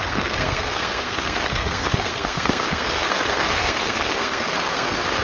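Heavy rain pouring steadily onto a wet street, an even hiss.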